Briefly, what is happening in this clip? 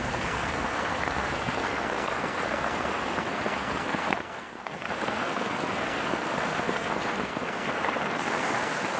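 Large hailstones falling hard on leaf litter, soil and trees: a dense, steady hiss and patter.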